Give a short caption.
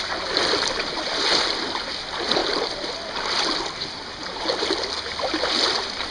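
Shallow river water splashing and sloshing again and again, over a steady rush of flowing water, as a hooked silver salmon thrashes at the surface.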